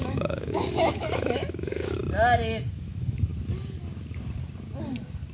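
Women's voices calling out in drawn-out, sliding exclamations and laughter for about three seconds, then quieter, with a few light knocks.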